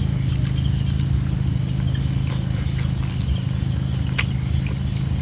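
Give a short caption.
Steady outdoor background: a low hum under a constant high insect drone.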